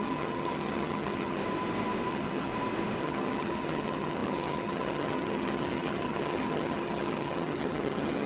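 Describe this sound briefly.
New York City subway train running on the tracks with a steady rumble, its wheels squealing in high tones that come and go.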